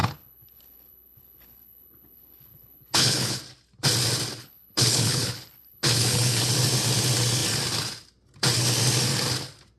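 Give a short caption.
Electric food chopper pulsed in short runs, grinding whole graham crackers into crumbs.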